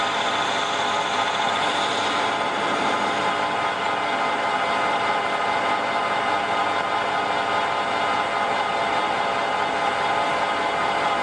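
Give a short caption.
Metal lathe running under power with a steady hum and whine, while a cutting insert machines the face of a spinning metal flange.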